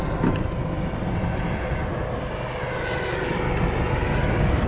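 Boat's outboard motor running steadily, with a steady hum over a noisy, rushing base.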